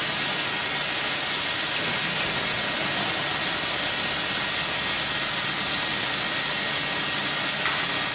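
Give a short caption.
Large band saw cutting through thick metal plate: a steady, loud hiss of the blade in the steel over a low, even hum from the drive.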